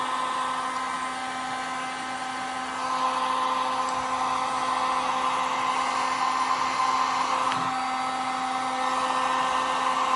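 Corded electric heat gun running steadily, its fan motor whining over the rush of hot air as it shrinks heat-shrink tubing over a soldered wire joint. It gets louder about three and a half seconds in and cuts off abruptly near the end when switched off.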